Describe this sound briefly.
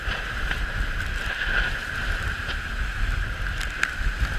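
Water rushing past a Dragonfly trimaran's hulls at racing speed, with low wind buffeting on the microphone and a few sharp slaps of spray and waves against the boat.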